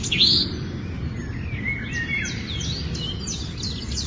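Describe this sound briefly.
Small birds chirping and twittering.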